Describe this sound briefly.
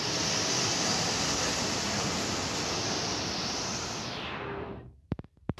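Loud, steady rushing noise, like wind buffeting the microphone, with no clear engine note.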